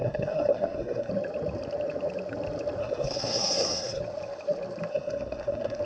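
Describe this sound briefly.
Underwater ambience of a scuba dive.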